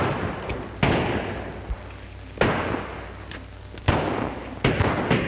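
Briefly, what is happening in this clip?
Gunfire in a gunfight.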